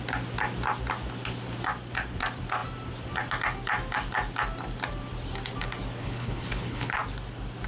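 Silicone pop-it fidget toy bubbles being pressed in with the fingertips: an irregular run of small, sharp pops, coming quicker in the middle and thinning out later.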